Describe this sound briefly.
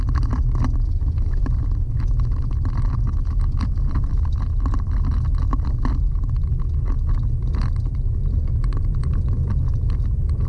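Chevrolet Colorado ZR2 pickup driving on a gravel dirt road, heard from inside the cab: a steady low rumble of tyres and road noise, with scattered small clicks and rattles.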